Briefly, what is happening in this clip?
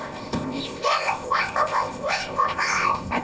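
Young children's high-pitched voices chattering and calling out in play.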